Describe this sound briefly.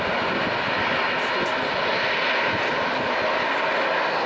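An Airbus A380's four jet engines running as the airliner rolls along the runway. The sound is a loud, steady jet rush with a faint whine.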